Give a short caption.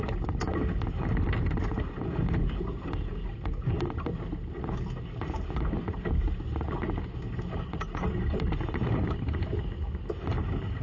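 Gusty wind rumbling on the microphone of a boat on choppy water, with waves knocking and slapping against the hull.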